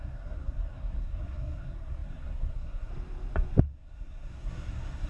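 Outboard motor of a small Craig Cat catamaran running at speed as the boat approaches and passes close, a faint steady whine under heavy wind rumble on the microphone. Two sharp knocks just before three and a half seconds in.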